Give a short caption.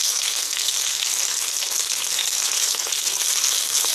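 Turkey roll roast searing in hot clarified butter in a roasting pan.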